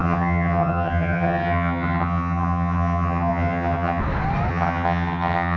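Roller coaster riders on Expedition Everest screaming and whooping: several overlapping long cries, some held steady and others sliding up and down, over a heavy low rush of wind and ride noise.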